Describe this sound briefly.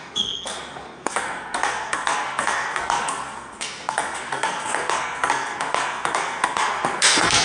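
Table tennis rallies.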